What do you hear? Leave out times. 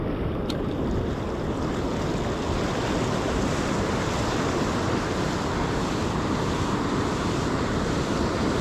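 Steady rush of ocean surf, with wind on the microphone.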